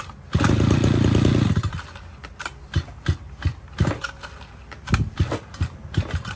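Mitsubishi TL33 brush cutter's 33 cc two-stroke engine pull-started by its recoil rope: it fires and runs for about a second and a half, then stops. Light clicks and knocks from the starter follow.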